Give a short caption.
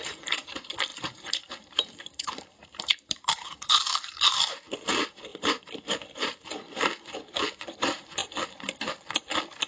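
A person chewing and crunching food close to the microphone, with a dense run of irregular crackles and wet mouth clicks and a few louder bites along the way.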